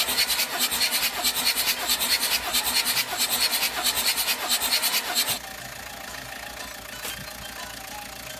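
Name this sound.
diesel engine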